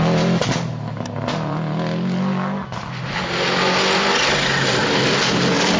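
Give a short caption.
Rally cars passing flat out one after another, about five in turn, among them a Renault Clio, a Subaru Impreza and a Mitsubishi Lancer Evolution. Each engine revs hard, its pitch climbing and dropping through gear changes as it brakes for the junction and accelerates away.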